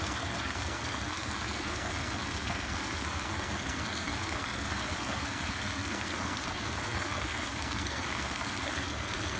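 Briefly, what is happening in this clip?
Small waterfall pouring into a shallow pool, a steady splashing rush of water.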